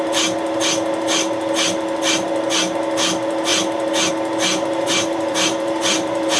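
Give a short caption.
Milling machine spindle turning a Wohlhaupter UPA 5 boring and facing head, its high-speed steel tool taking a first very light facing cut.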